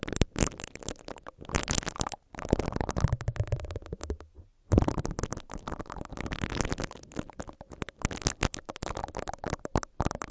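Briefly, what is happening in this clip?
Silicone-bristled ear pick rubbing and scraping directly inside the capsule openings of a stereo X/Y microphone. It makes close, crackly brushing strokes, one after another, broken by brief pauses.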